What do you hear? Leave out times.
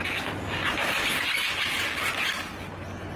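A knife sawing through cured expanding foam and the cardboard it sits on, in three bouts of rasping strokes.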